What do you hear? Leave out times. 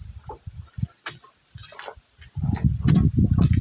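Steady high-pitched insect drone. Scattered short knocks and thuds run through it.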